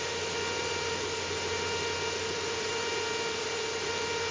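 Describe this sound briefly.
Steady cockpit noise of a light single-engine Cessna's engine and propeller on short final.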